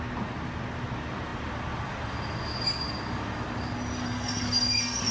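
Train creeping slowly along the platform to couple with another: a steady low rumble of the running gear, with thin high-pitched squeals from the wheels, once briefly about halfway through and again more strongly near the end.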